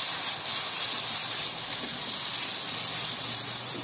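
Chopped onions, ginger-garlic paste and green chillies frying in hot oil in a kadhai, sizzling steadily with a strong hiss as a splash of water just added turns to steam, while a spoon stirs the mixture.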